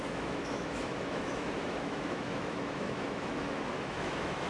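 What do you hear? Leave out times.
Inside an R160 New York City subway car running at steady speed through a tunnel: a continuous rumble of the train with a steady hum.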